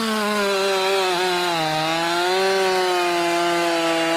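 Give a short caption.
Stihl two-stroke chainsaw at full throttle cutting through thick hardwood logs. The engine pitch repeatedly sags as the chain bites under load and picks up again.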